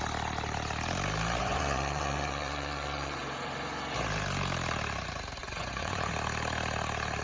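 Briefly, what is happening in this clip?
Sonalika DI 35 tractor's diesel engine labouring under load while dragging a weighted disc harrow.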